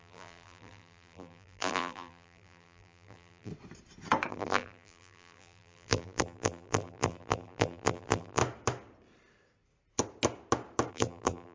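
Soft-faced mallet tapping repeatedly on an old outboard motor's metal lower unit housing, in two quick runs of strikes at about four a second with a short pause between them, after some clatter of tools being handled.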